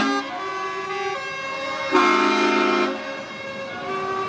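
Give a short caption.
Convoy of semi-truck tractors driving past with their air horns blaring, several horns of different pitches sounding over one another, over the rumble of the diesel engines.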